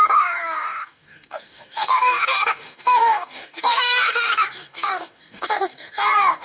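A toddler laughing hard: a string of high-pitched belly-laugh peals, each falling in pitch, with short breaths between them.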